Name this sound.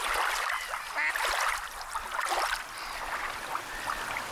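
water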